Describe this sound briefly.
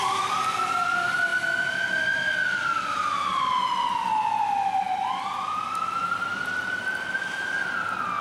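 Emergency vehicle sirens.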